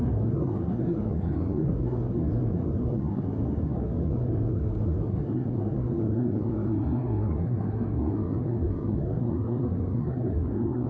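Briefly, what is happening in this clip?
Airliner cabin noise in flight: a steady, even rumble of the engines and rushing air, with a faint steady hum underneath.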